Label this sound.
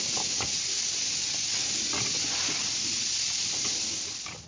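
spray hiss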